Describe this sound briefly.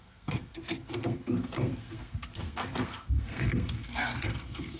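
Screwdriver undoing the Torx screws on a Grundfos boiler circulating pump: irregular small clicks and metallic knocks of the driver and screws.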